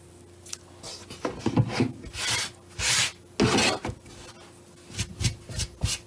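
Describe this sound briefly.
Scissors snipping through cotton yarn fringe in short, scattered snips.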